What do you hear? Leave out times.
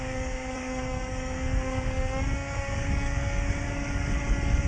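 Onboard audio of a small electric FPV plane in flight: its 2202-size 2300 kV brushless motor and 7-inch propeller give a steady whine over heavy wind rush on the camera's microphone.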